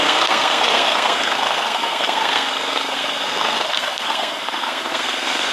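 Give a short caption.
Dirt bike riding down a rocky trail: a steady rushing noise of the ride with sharp clicks and knocks scattered throughout as it rolls over loose rocks.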